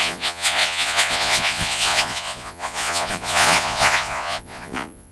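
Sheets of newspaper rustling and crinkling as they are handled and unfolded, dying away near the end.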